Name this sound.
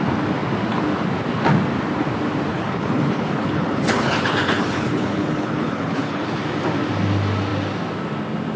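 street traffic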